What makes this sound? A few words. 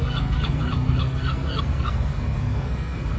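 gull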